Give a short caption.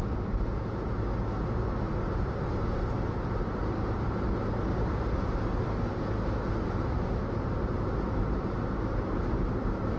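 Car driving at motorway speed: steady tyre and road noise with a low engine hum.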